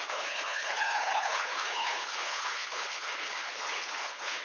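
A roomful of people applauding, a dense run of clapping.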